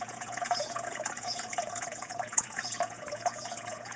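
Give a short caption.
Water trickling and splashing steadily into an aquaponics fish tank, a continuous run of small splashes.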